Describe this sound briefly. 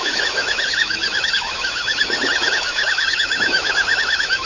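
Small waves lapping and trickling at the water's edge.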